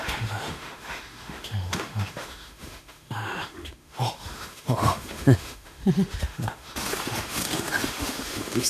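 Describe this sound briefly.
A pet dog whimpering and whining.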